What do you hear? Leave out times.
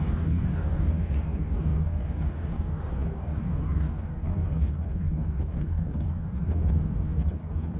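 Steady low rumble of wind and road noise from riding a bike.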